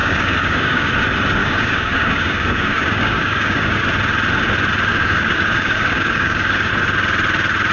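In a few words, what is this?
motorcycle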